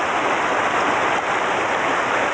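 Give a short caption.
Rushing river water running over shallow rapids: a steady, loud rush.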